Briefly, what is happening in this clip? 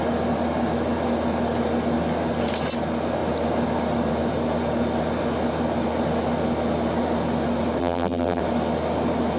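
Steady hum of a running outdoor air-conditioning unit.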